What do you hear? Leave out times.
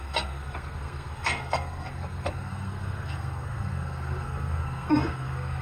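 Scattered clicks and knocks of hand tools and metal hardware as a mud flap is fastened by hand inside a pickup's front wheel well.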